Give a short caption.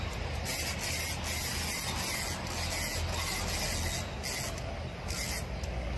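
A spinning reel is wound in while a fish is played to the bank, giving irregular short clicks and scratches.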